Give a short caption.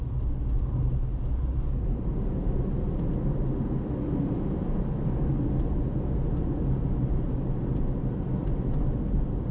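Road noise of a car driving: a steady low rumble.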